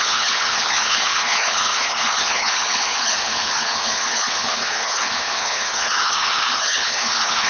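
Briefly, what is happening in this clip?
Small variable-speed polishing buffer running steadily against a motorcycle saddlebag's paint, cutting scratches out of the clear coat.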